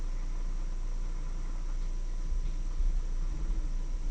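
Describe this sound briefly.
A steady low hum.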